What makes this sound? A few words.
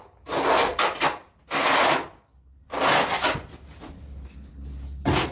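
trowel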